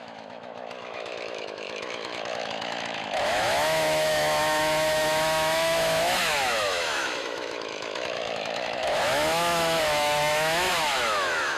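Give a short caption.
Two-stroke petrol chainsaw dropping from full revs to idle.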